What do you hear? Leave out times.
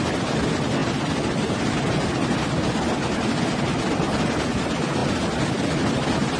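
Waterfall: a steady, unchanging rush of falling water.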